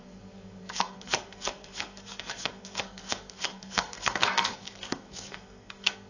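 A deck of tarot cards being shuffled by hand: a quick run of sharp card snaps and flicks starting about a second in, busiest past the middle.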